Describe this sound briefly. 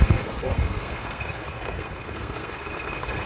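Window-type air conditioner switched on after reprocessing.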